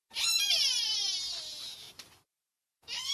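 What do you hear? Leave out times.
An animal calling: two long, high-pitched cries, each falling in pitch.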